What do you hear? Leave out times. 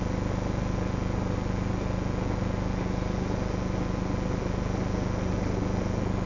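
Steady machine hum with a thin, constant high-pitched whine above it.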